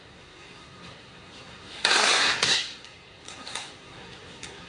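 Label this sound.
adhesive tape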